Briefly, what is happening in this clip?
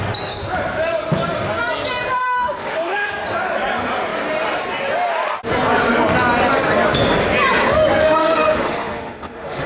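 Game sound in a high school gym: a basketball bouncing on the hardwood amid crowd chatter, echoing in the hall.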